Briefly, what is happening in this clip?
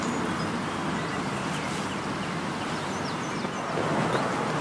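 Outdoor ambience.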